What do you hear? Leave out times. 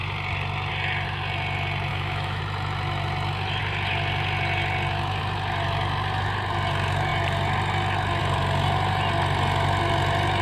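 Mahindra 475 DI tractor's diesel engine running steadily under load as it pulls a disc harrow, growing louder as the tractor comes closer.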